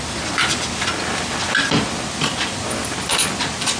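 Small clicks and taps of a hand tool working on a wooden model-boat hull, about half a dozen spaced irregularly, the loudest a close pair about two seconds in.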